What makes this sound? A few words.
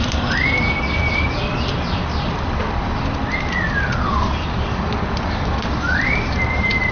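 squirrel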